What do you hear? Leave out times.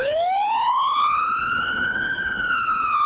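Fire truck running.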